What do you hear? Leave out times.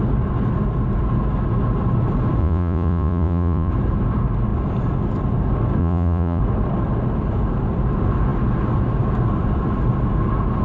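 Steady road and engine noise of a car cruising at motorway speed, heard from inside the cabin: a constant low rumble of tyres and engine with no change in pitch.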